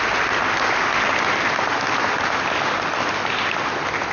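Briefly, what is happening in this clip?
Audience applauding: a steady clatter of many hands clapping that slowly dies down.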